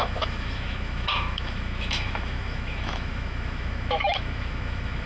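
A few separate sharp metal clicks and clinks from hands and hardware working on an aluminium launch tower, over a steady low rumble. A short louder burst comes about four seconds in.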